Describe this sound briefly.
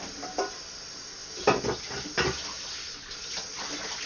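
Dishes being washed by hand in a kitchen sink.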